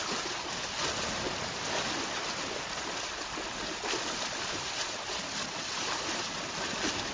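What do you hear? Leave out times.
Waterfall and rapids rushing steadily.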